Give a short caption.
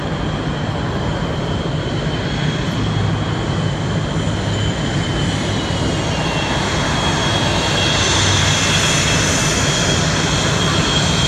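Jet engines of Blue Angels F/A-18 Hornets running on the ground. A steady rushing noise carries high whines that slide up and down in pitch, and it grows gradually louder.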